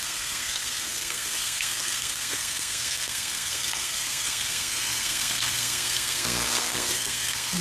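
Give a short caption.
Pork belly sizzling steadily on a tabletop grill pan.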